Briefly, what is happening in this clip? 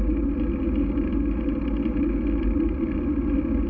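Steady, unchanging road and wind noise of riding along a paved street, heard through a low-mounted action camera.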